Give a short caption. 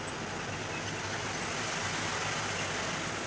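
Engine and road noise of an Ashok Leyland Ecomet truck driving along a highway, heard from inside the cab, with a steady low engine drone.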